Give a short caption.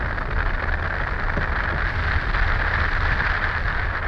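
Wind rushing over the camera microphone on a hang glider in flight.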